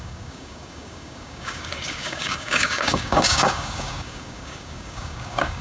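Sheets of paper rustling and sliding as a paper pad and printed instruction sheets are handled, with a few crisp crackles of paper about three seconds in and one more near the end.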